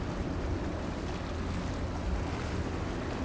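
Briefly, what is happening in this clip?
A passing general cargo ship's diesel engine running with a steady low hum, under wind on the microphone and the wash of water.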